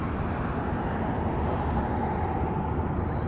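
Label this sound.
blackbird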